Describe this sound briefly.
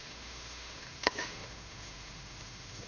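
Whole eggs frying in a spicy sauce in a wok, sizzling steadily, while a wooden spatula stirs them with repeated scrapes and knocks against the pan.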